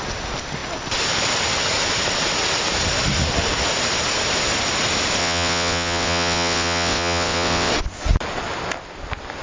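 Rocky mountain stream cascading over boulders: a steady rush of water that cuts in about half a second in and stops abruptly near the end, followed by a brief thump.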